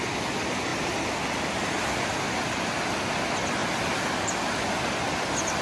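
The Ganges rushing swiftly over a rocky bed: a steady wash of flowing water.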